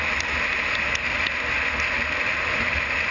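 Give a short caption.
Harley-Davidson FXR V-twin engine running as the motorcycle rides along, with wind and road noise.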